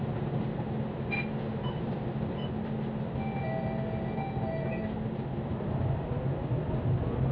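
Cabin noise inside a moving bus: a steady low engine and road rumble, with a rising engine whine over the last two seconds as it speeds up.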